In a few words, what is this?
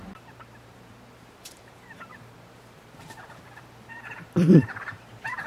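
turkey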